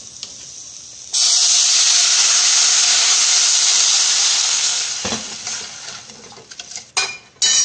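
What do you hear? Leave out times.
Beef steaks frying in oil in a stainless-steel pan, a steady crackling sizzle.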